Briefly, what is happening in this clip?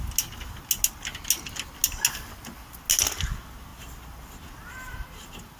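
Irregular metallic clicks and clinks of hand tools and bolts at a car's front brake caliper bridge as it is bolted back onto the hub.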